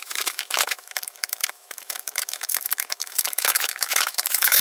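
Cardboard toy box being handled and its end flap prised open: a rapid, irregular run of sharp clicks, scrapes and rustles of cardboard.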